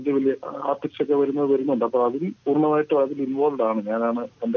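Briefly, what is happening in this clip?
Speech only: a person talking continuously in a radio interview.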